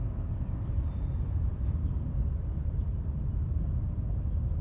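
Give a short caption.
Steady low outdoor rumble, strongest in the bass, with a few faint scattered ticks.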